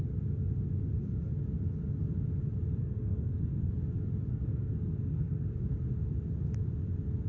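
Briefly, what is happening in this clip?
Steady low rumble of jet engines and rushing air heard inside an airliner cabin during the climb after takeoff.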